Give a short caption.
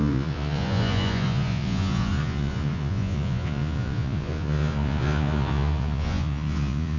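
Racing ATV engines revving up and down as the quads accelerate and ease off along a dirt trail.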